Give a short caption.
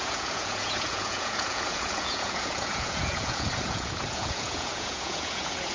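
Water from a tiered ornamental fountain's jets and spouts splashing and trickling into its basin, a steady even rush.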